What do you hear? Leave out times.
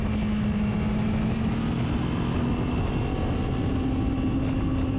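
Motorcycle engine at riding speed, heard from the rider's seat, its pitch rising and falling in long swells as the throttle is rolled on and off through curves.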